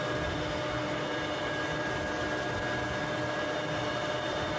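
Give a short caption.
Metal lathe running while drilling into a spinning workpiece under coolant.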